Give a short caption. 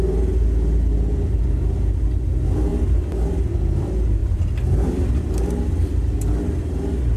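A 306 engine heard from inside the cab of an off-road truck, revving up and down as it drives through mud.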